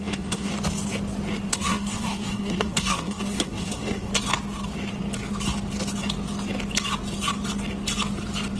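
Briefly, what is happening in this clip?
Chunk of packed white frost ice being bitten and chewed close to the mouth: a continuous crackly crunching.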